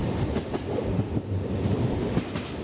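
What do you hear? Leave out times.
VT614 diesel multiple unit running along the line, heard on board: a steady rumble of the moving train with wheels clicking over the rail joints.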